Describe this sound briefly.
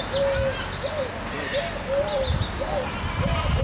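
Birds calling.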